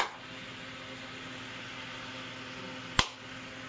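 Two sharp hand claps about three seconds apart, each a clap signal for a sound-activated LED crystal-ball light to change colour. A steady faint hum runs underneath.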